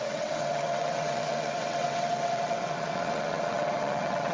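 Bridgeport milling machine spindle running steadily with a drill chuck and 5 mm drill bit, a steady motor hum with a high-pitched whine over it, as the bit comes down to start a pilot hole in an aluminium collar.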